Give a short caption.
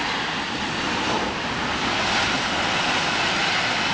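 Container wagons of a freight train rolling past on the track, a steady noise of wheels running on the rails.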